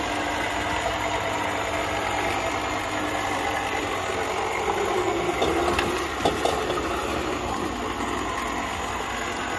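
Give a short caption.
Electric motor and gear drive of an Escalera stair-climbing hand truck running steadily as it climbs wooden steps with a refrigerator strapped on, with a few sharp clunks along the way.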